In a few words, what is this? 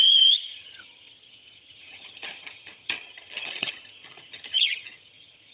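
parrot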